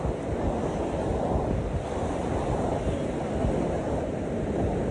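Sea waves washing onto a sandy beach in a steady wash of surf, with wind rumbling on the microphone.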